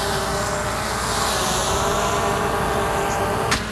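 DJI Mavic Air 2 quadcopter's propellers running in a steady buzzing hum as it lifts off on auto takeoff and hovers a few feet above the ground.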